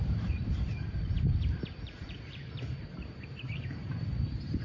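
Outdoor ambience: low rumbling noise with one dull thump about a second in, and faint short bird chirps over a thin steady insect tone.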